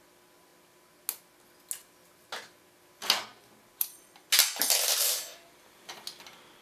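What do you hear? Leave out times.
Lock pick and tension wrench working the six-pin pin-tumbler cylinder of a brass Abus 84/70 padlock.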